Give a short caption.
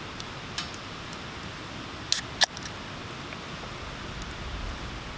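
Wood fire burning hard in a small folding Bushbox-type stove, overloaded with wood.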